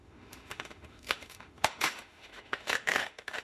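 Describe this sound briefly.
A plastic blister pack with a card backing being opened by hand: irregular crinkling and tearing bursts mixed with sharp clicks of stiff plastic.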